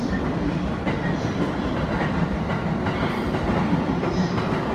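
JR East E217-series electric train running alongside the platform: a steady rumble of wheels on rails, with some light clatter over the rail joints.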